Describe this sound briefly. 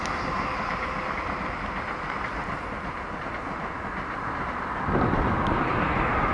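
Keikyu 1000 series stainless electric train running past close by, wheels clattering on the rails.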